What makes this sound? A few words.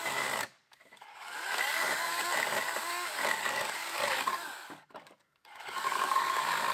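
chainsaw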